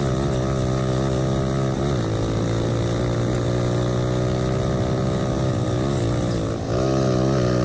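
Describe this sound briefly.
A Lifan single-cylinder four-stroke grass-kart engine running hard at racing speed, heard close from the driver's seat.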